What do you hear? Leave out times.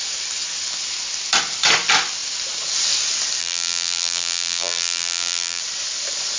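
Ham, shrimp and green onion sizzling in oil in a nonstick wok as they are stir-fried with a wooden spatula: a steady hiss of frying.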